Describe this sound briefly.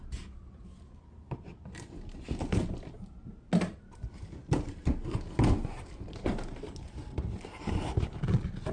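Cardboard shipping box being opened by hand: packing tape tearing and flaps pulled open, with scattered sharp knocks of the cardboard.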